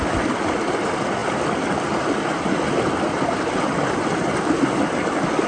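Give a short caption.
Mountain stream running over a small rocky cascade into a shallow pool: a steady, even rush and burble of water.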